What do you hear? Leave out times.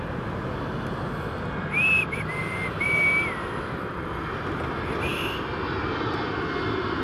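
Road traffic with cars and buses going by.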